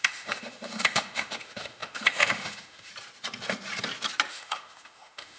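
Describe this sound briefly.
Black plastic Direct Ignition cover being fitted back onto a Saab 9-5 engine by hand: irregular clicks, taps and scraping of plastic against the metal cam cover, with the loudest knocks late on.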